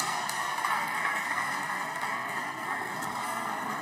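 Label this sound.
applause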